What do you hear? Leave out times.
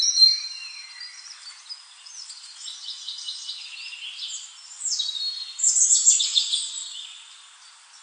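Songbirds singing.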